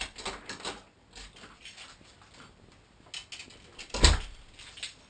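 Front door being opened and shut: a run of small rattling clicks from the lock and handle, then a heavy thud as the wooden door closes a little over halfway through, and a second sharp knock near the end.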